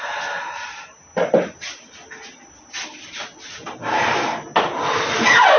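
Rubbing and scraping noises with scattered clicks, a sharp knock about one and a half seconds in, and a short falling squeak near the end, the loudest moment: things being handled and scrubbed during refrigerator cleaning.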